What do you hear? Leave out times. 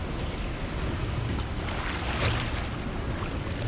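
Wind rumbling on the microphone aboard a boat on open ocean. Water sloshes against the hull, swelling louder a few times.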